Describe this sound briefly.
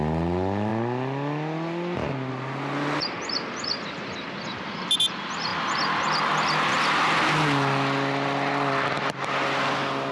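Volkswagen Polo GT TSI with an aftermarket Remus exhaust accelerating hard.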